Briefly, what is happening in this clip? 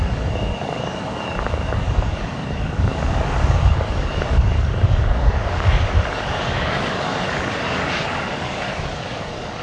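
Aircraft engine noise.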